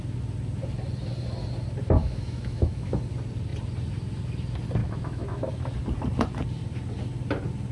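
Small clicks and knocks of fishing tackle and rod being handled in a wooden boat, with one sharper knock about one and a half seconds in, over a steady low hum.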